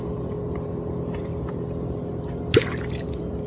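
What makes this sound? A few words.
catfish clonk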